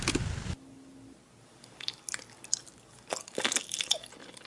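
Close-miked eating of ripe mango slices: irregular wet clicks, smacks and squishes of biting and chewing, starting about two seconds in. A low outdoor background noise cuts off abruptly before them.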